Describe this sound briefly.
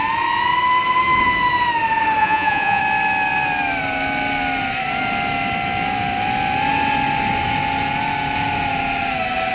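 Emax Tinyhawk 2 micro drone's brushless motors whining, heard from a camera mounted on the drone itself.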